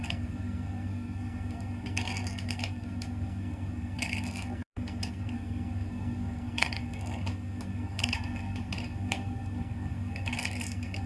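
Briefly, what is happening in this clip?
Hand-turned 2x2 plastic puzzle cube clicking and clacking irregularly as its faces are twisted through a move sequence: the corner-swapping algorithm of the last solving stage. A steady low hum sits underneath.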